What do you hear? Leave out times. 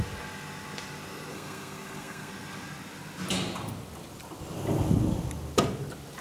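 KONE hydraulic elevator running with a steady hum as the car arrives.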